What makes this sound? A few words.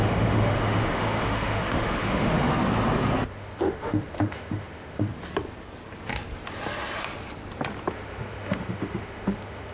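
stirring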